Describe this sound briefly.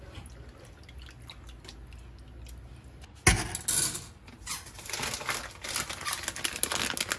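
Plastic spaghetti packet being torn open and crinkled in the hand.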